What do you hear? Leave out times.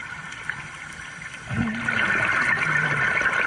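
Scuba regulator breathing underwater.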